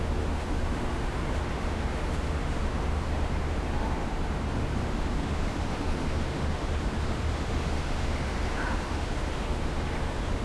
Soundscapes > Urban
AMBPark In the rhododendron bush, distant grass cutting at Brunnsparken, Ronneby, Sweden
Recorded 14:46 09/06/25 Inside a large rhododendron bush. A very windy day in the park, but a hill blocks out most of the wind here. There's leaves rustling, somewhat because of blackbirds rummaging by the ground. Some bird sounds from seagulls too. In the distance there's a park maintinence vehicle used for cutting grass, as well as some traffic. Zoom H5 recorder, track length cut otherwise unedited.
Ronneby, Blackbirds, Bush, Leaves, Sweden, Windy, People, Field-Recording, Traffic, Trees, Park, Distant, Brunnsparken, Rummaging, Maintenance, Inside